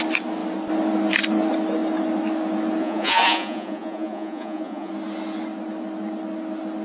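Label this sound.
air rifle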